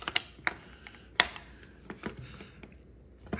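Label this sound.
screwdriver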